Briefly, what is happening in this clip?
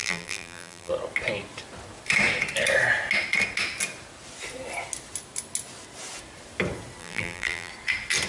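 Irregular metallic clinks and taps as a Brembo brake caliper and its mounting bolts are handled and fitted against a steel spindle.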